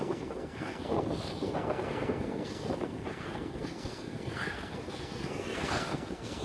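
Wind rushing and buffeting over a phone microphone carried on a moving bicycle: a steady rumbling noise with gusts every second or so.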